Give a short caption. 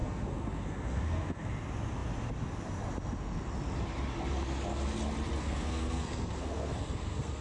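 Steady road traffic noise from cars on the lanes beside the bridge cycleway, heard while riding.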